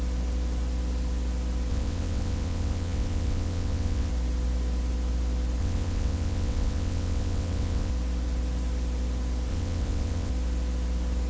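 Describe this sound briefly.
Steady low electrical buzz with hiss over it, unchanging: transfer noise on the audio track of a silent 8mm home movie.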